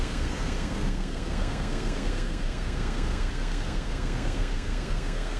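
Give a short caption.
Heavy rain falling in a steady, dense hiss, with road traffic rumbling underneath.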